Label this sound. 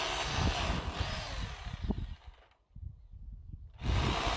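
drill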